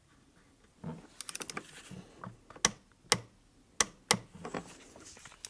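Ratcheting torque wrench on an extension tightening a plastic oil filter housing cap: short quick ratchet rattles and several single sharp clicks, starting about half a second in.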